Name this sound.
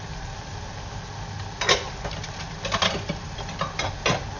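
frying food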